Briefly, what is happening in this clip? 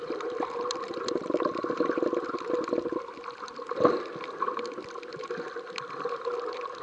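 Water sloshing and gurgling, heard underwater through an action camera's waterproof case, with a steady hum underneath and many sharp scattered clicks and crackles. The water noise swells and fades.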